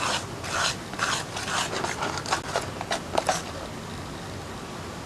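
Wire whisk beating a thick chocolate biscuit batter in a stainless steel bowl: irregular wet scraping strokes with light clicks of wire on metal, which stop about three and a half seconds in.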